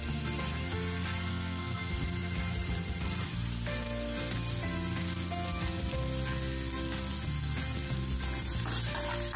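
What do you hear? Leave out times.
Onion, tomato, green chillies and whole spices sautéing in oil in an aluminium kadai: a steady sizzle, with a steel spoon stirring and now and then knocking and scraping against the pan.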